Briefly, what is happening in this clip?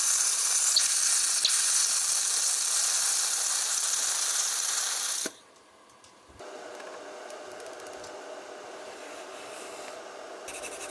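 Xlaserlab X1 400 W pulse laser welder welding steel underwater, its torch tip submerged.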